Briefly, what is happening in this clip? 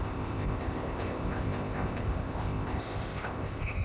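New York City subway train pulling into a station.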